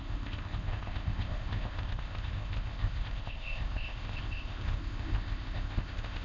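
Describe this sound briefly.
Motorcycle engine running steadily at cruising speed under a loud rush of wind and road noise on the camera's microphone.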